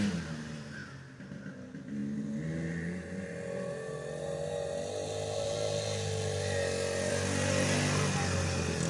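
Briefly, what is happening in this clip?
Small youth ATV engine running as a quad is ridden around. Its pitch rises and falls with the throttle.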